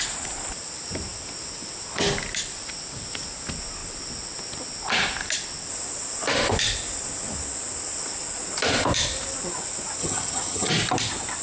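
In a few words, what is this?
knocks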